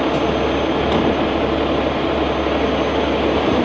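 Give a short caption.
Heavy tow trucks' diesel engines running steadily while the rotator and wrecker winch an overturned box truck upright, with a few faint clicks.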